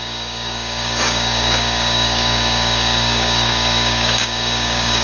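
A steel pick scraping crud out of the cast lettering of a lathe casting: a few sharp scratches and clicks over a steady electrical hum.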